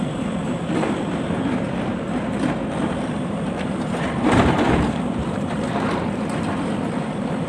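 Handling noise from the metal front-axle gear case of a Kubota B1502 being picked up and turned over on a workbench, against a steady background noise, with one louder, brief noise about halfway through.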